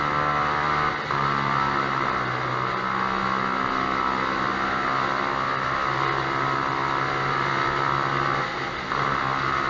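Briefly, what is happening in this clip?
Yamaha YBR125's single-cylinder four-stroke engine, run through an aftermarket Lextek stubby exhaust, pulling hard inside a tunnel.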